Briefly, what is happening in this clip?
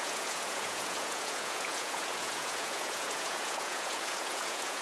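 Recorded rain ambience: steady rainfall, a continuous even hiss with a few louder drops now and then.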